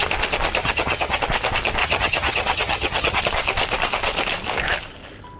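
Ice cubes rattling in a metal cocktail shaker shaken hard, a fast, even rattle that stops about four and a half seconds in. A single sharp knock follows near the end.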